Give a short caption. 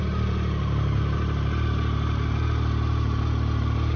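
Triumph Tiger 1050 Sport's 1050 cc inline three-cylinder engine idling steadily, heard close to the exhaust, with no revving.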